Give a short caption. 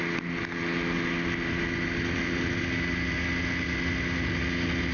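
Ultralight trike's engine running steadily in cruising flight, an even drone with wind rushing over the microphone.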